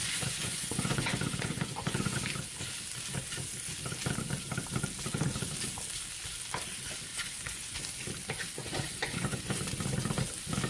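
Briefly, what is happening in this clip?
Pork belly pieces sizzling in a hot pan as a wooden spatula stirs and scrapes them, with frequent light clicks of the spatula against the pan.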